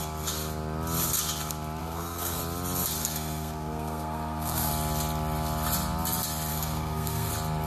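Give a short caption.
Backpack brush cutter's small petrol engine running throughout, its pitch rising and falling again and again as the blade is swung through grass and ferns, with frequent sharp ticks.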